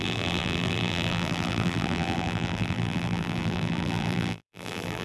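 Steady street traffic noise, a low rumble of passing vehicles, which cuts out briefly about four and a half seconds in.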